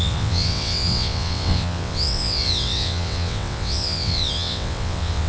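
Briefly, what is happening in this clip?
Birds calling outdoors in short, repeated chirping phrases with a few rising-and-falling whistled notes, over a steady low rumble.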